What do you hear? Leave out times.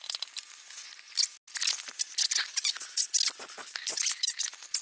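Close-up handling noise: an irregular run of small clicks, scratches and rustles from hands working on parts.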